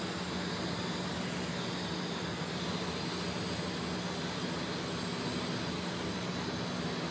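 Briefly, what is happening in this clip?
TIG welding arc running steadily on a vertical (3G) joint: a continuous hiss with a low buzzing hum.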